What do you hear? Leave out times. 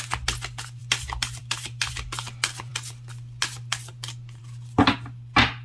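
Oracle card deck being shuffled by hand.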